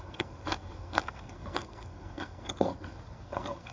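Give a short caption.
A person chewing a mouthful of stir-fried sea kale close to a clip-on microphone.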